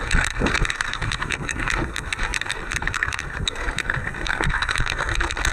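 Mountain bike rattling while riding over rough trail: rapid, irregular clicks and knocks from the bike, over a steady low rumble.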